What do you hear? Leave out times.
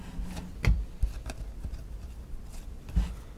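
A stack of football trading cards flipped through by hand, cards sliding off the front of the stack with a soft rub and a handful of scattered taps and clicks, some with a dull thump.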